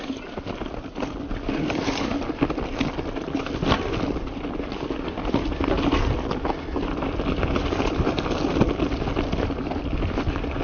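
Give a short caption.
Mountain bike riding down a rocky, loose-gravel trail: tyres crunching over stones and the bike rattling, with frequent small knocks and a steady hum underneath.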